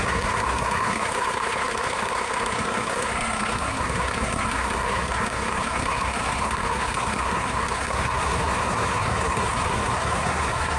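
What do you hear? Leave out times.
1989 first-generation Dodge Ram's 12-valve Cummins 5.9 L inline-six turbodiesel idling with a steady low rumble.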